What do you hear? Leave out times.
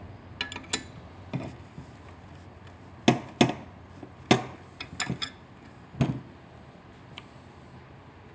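Stainless-steel exhaust header pipes and a wrench knocking and clinking against a steel workbench as the header is handled and its O2 sensors fitted.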